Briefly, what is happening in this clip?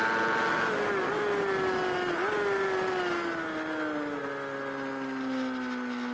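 Sport motorcycle engine at high revs, heard onboard with wind rush.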